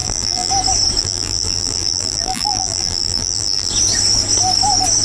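Crickets trilling steadily with a high pitch, over a low steady hum, with a couple of faint clicks.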